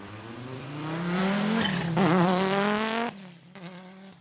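Race car engine accelerating hard, its note climbing steeply for about two seconds and then wavering at high revs. About three seconds in it drops off abruptly to a lower, steady note that fades away.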